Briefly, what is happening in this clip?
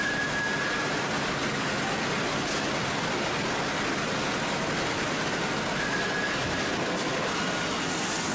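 Sawmill conveyor and sawing machinery running: a steady, even din with a few faint, brief high squeaks.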